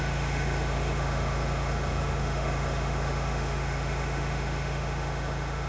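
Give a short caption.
Kawasaki FH721V air-cooled V-twin engine on a zero-turn mower running steadily and evenly while the machine stands still, just restarted on its cleaned and refitted original carburetor.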